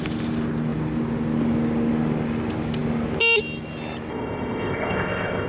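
A single short, loud horn beep about three seconds in, over the steady road noise and low hum of a ride on an electric scooter.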